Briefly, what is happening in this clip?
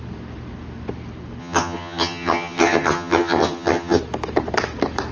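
Bubbles of a silicone pop-it fidget toy being pressed through by fingers, making sharp pops.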